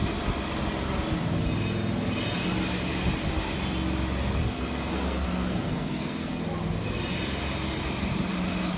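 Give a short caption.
Motor vehicle engines running in street traffic, with a low engine drone that shifts in pitch.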